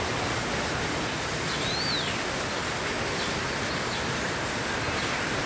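Steady outdoor background noise, with a single bird chirp about two seconds in that rises and then falls in pitch.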